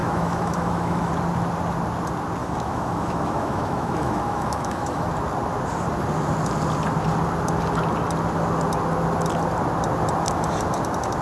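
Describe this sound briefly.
Fishing reel ticking quickly and faintly as it is wound in while a hooked fish is played on a bent rod, over a steady low hum and rumble.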